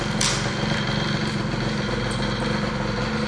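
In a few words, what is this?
moped engine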